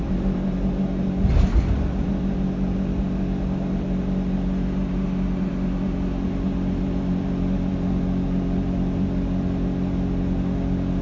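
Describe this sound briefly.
Alexander Dennis Enviro200 bus engine and cooling fan heard from inside the rear saloon, running with a steady drone of several low tones.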